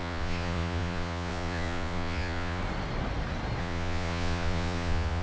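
Outdoor ambience: steady wind noise on the microphone, heaviest in the lows, with a few faint high chirps.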